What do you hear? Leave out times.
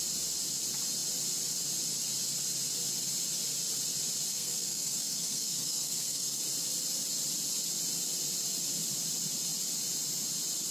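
A steady high-pitched hiss throughout.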